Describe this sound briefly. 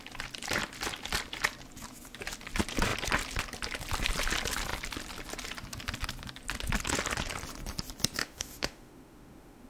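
Close-miked ASMR handling sounds: dense, rapid crackling, rustling and tapping from hands and objects worked right at the microphone.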